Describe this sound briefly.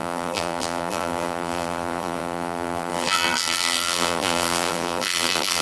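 Steel tongs and metal clattering and clinking at a coal forge.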